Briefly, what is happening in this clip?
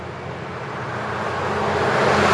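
Steady noise with a constant low hum.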